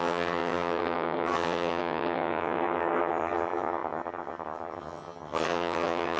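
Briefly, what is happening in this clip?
Automatic gunfire echoing through a large, hard-walled mall atrium.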